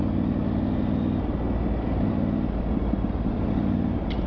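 Triumph Tiger 900 Rally's three-cylinder engine running as the bike is ridden over a rough dirt trail, the engine note fading and returning as the throttle comes on and off. A short sharp knock comes about four seconds in.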